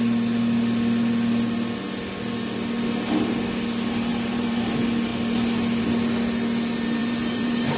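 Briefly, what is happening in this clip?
Mikron VCE 500 vertical machining centre running: a steady electric hum with a constant whine.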